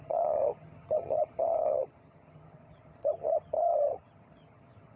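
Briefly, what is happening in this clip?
Spotted dove cooing close by.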